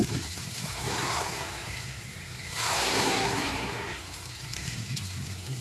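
Small waves washing up over a beach of smooth round pebbles, the water's rush and the pebbles rolling and rattling in a 'charreureu' hiss that swells about a second in and most strongly about three seconds in. A short low thump just after the start.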